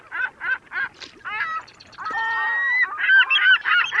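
Geese honking: a run of short calls about three a second, then longer, overlapping calls that build into a crowded chorus of honks from about two seconds in.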